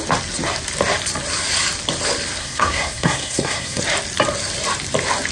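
Rice with chopped onion and garlic sizzling in butter and oil in a pan as a utensil stirs it, scraping and clicking irregularly against the pan several times a second.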